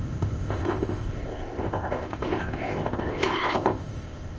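Steel ladle stirring rice in a steel pot of boiling water, scraping against the metal a few times, with the loudest scrape a little past halfway. A low steady hum runs underneath.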